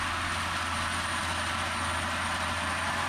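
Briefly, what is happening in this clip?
John Deere 9430 four-wheel-drive tractor's six-cylinder diesel engine working steadily under load while pulling a seeder.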